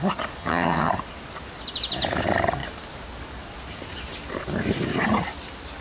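A Hovawart and an English Setter puppy play-growling while they wrestle: three short bouts of rough growling, about a second each.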